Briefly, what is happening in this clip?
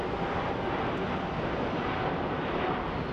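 Jet airliner engine noise, a steady rush with a faint engine whine.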